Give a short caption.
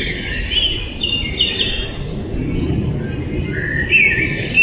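Several birds singing and calling together in a busy run of chirps and trills.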